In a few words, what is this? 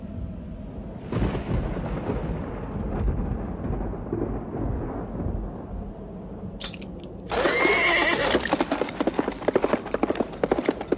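horse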